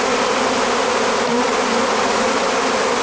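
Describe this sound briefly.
Honeybees from a defensive colony buzzing in a steady hum over an open Flow hive.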